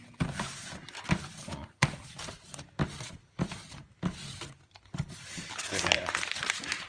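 A sheet of paper rubbed hard against a bass drum head to wipe off wet spray paint, in irregular crinkling, scrubbing strokes. The paper ends up crumpled in the hand.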